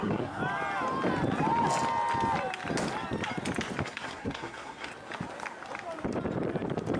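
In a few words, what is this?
shouting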